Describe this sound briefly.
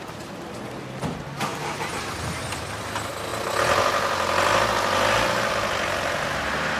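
Panel van engine running and driving off.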